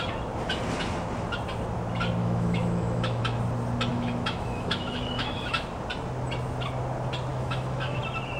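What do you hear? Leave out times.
Guinea fowl calling.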